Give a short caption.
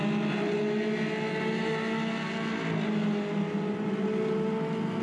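A pack of Mini Stock and Hornet race cars, small four-cylinder compacts, running laps on a paved oval. Several engines sound at once, their pitches rising and falling as the cars accelerate and lift through the turns.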